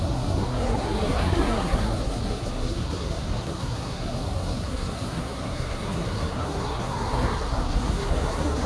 Walking in the park, Through the viaduct, Traffic sound, In the park, Cicadas
Daxi District, Taoyuan City, Taiwan, 25 July 2017, 05:30